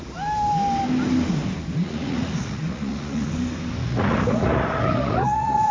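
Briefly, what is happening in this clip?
Jet ski engine running at speed over spray and rushing water.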